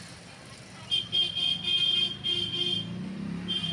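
A vehicle horn sounding a high-pitched, drawn-out note broken into several short pulses, over the low rumble of a running engine; the horn sounds again near the end.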